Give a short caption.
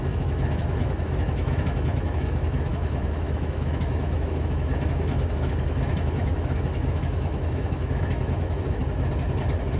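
BNSF diesel-electric locomotive idling steadily, a deep low rumble with a faint steady high whine over it.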